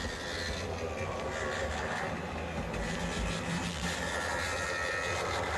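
HO-scale Athearn Genesis CSX MP15AC model diesel locomotive running on the layout track: a steady motor whir with the wheels rolling on the rails. It gets louder through the second half as the locomotive comes closer, and the owner hears it as sounding better than at first.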